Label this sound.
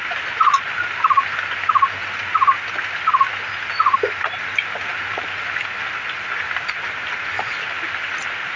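animal call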